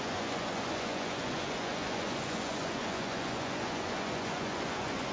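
Cascade waterfall rushing over a sloping rock bed: a steady, loud rush of white water.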